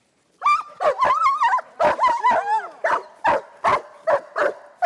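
German Shepherd whining and yelping in high, wavering cries, then breaking into steady barking at about two to three barks a second. The dog is worked up and barking at a helper who is agitating it in protection training.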